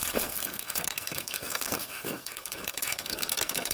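Steel combination spanner working the brake-hose bracket bolt on a car's front hub, with quick irregular metallic clicks and scrapes as the bolt is turned by hand. The bolt comes loose easily.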